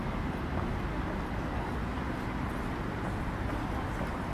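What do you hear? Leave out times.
Street traffic on wet roads.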